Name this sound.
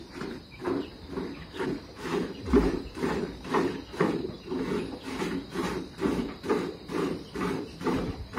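milking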